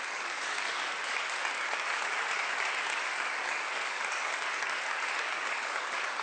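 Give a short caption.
Congregation applauding in a church: dense, steady clapping from many hands that starts abruptly and holds at an even level.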